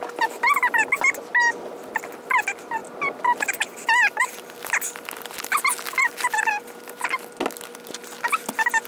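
A voice played back at four times speed, turned into short, high-pitched chipmunk-like chirps that follow one another all through. There are two sharp knocks, the louder one about seven seconds in.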